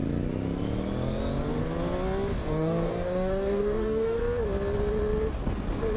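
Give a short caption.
Triumph Street Triple RS's three-cylinder engine accelerating hard, its pitch climbing steadily.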